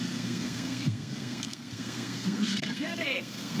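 Steady rushing background noise, like rain or street hiss, from a television news clip being played back, with a few faint words coming in about two and a half seconds in.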